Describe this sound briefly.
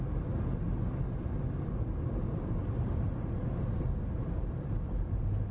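Car in motion: steady drone of engine and tyre noise, strongest in the low range, with no sharp events.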